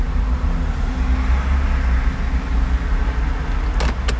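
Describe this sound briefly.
Porsche flat-six engine running at a low idle as the car creeps forward in a queue, heard from inside the cabin as a steady low rumble.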